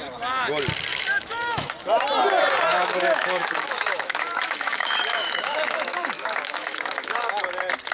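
A group of men shouting "Goal!" and cheering, then clapping their hands in a quick, uneven run of claps mixed with more shouts.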